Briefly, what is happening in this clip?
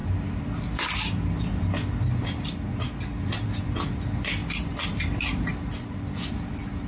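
Close-miked eating sounds: crisp bites into raw vegetables and wet chewing, with sharp clicks and snaps.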